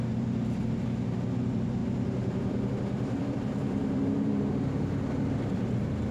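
Moving bus heard from inside the passenger cabin: a steady loud drone of engine and road noise, with a low engine hum that rises slightly in pitch about halfway through and then settles back.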